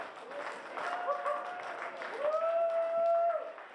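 Audience applauding and cheering, with one long high held whoop from about two and a half seconds in.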